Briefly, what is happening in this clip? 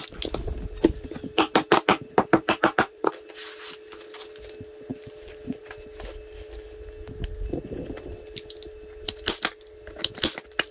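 Manual staple gun snapping staples into a motorcycle seat, sharp clicks that come singly and in quick runs of five or six, over a steady hum.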